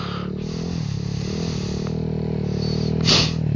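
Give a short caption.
Honda Grom's 125 cc single-cylinder engine running under varying throttle as the small motorcycle rides closer, its note rising and falling and growing louder.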